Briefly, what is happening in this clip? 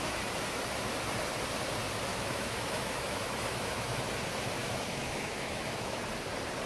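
Waterfall cascading over rock ledges: a steady rush of falling water.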